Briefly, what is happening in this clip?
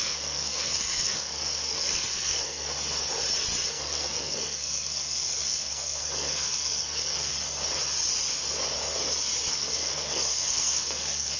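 Sandblasting nozzle blasting abrasive grit with compressed air, a steady unbroken hiss, stripping the zinc coating off metal plates. A low steady hum runs underneath.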